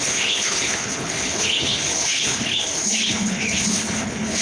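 Water from a hose pouring and splashing onto a wet stone floor as it is washed, a steady hiss. Birds chirp over it, two or three short chirps a second.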